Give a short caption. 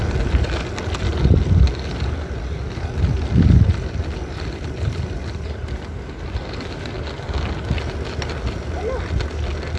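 Wind buffeting the microphone during a ride on a wet road, over steady road and tyre noise and a faint steady high whine.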